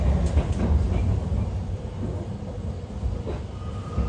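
Running sound inside a JR Kyushu 813 series electric train's motor car: a steady low rumble of wheels on the rails, with a few light clicks about half a second in. A steady whine sets in near the end.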